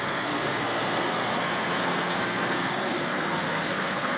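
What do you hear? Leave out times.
Tow truck engine running steadily while its winch hauls an overturned car upright by a cable.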